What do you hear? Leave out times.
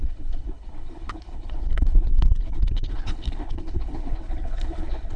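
Mountain bike rattling and jolting down a dirt singletrack, with frequent sharp knocks as it hits bumps. Heavy wind buffets the microphone.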